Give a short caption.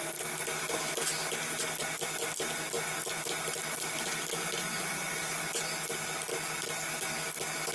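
Small hand tools clicking and scraping against an iPhone 8 Plus's glass back and frame, many quick irregular ticks.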